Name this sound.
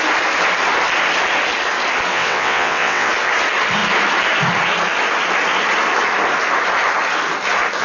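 applause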